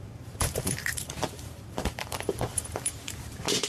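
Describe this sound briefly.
A spiked pet collar jangling and clicking as a Bengal cat bats at it and wrestles with it. A few light clicks come first.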